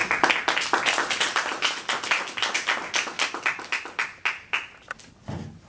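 A small audience applauding: the clapping starts suddenly, holds for about four seconds, then thins out to a few last claps. A short soft thump comes near the end.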